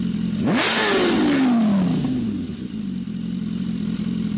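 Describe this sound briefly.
BMW S 1000 RR inline-four engine breathing through a Yoshimura slip-on exhaust, idling steadily.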